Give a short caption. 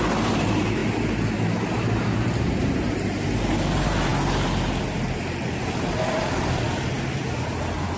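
Road traffic passing close by.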